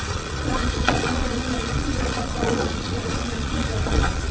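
Eggplant curry sizzling in a nonstick frying pan as it is stirred with a wooden spatula, with a couple of sharp taps of the spatula against the pan.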